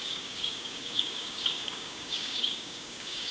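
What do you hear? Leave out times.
A chorus of small birds chirping and twittering continuously, many short calls overlapping.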